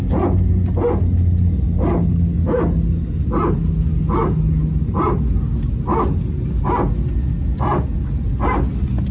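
Airbus A321's hydraulic power transfer unit (PTU) 'barking' under the cabin floor: a long run of short, harsh, bark-like pulses, a little more than one a second, over the aircraft's steady low hum. It is the PTU cycling to pressurise one hydraulic system from the other, the well-known 'barking dog' of the A320 family.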